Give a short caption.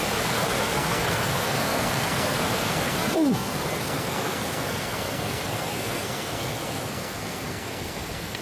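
Mountain stream rushing over rocks, a steady even rush of water.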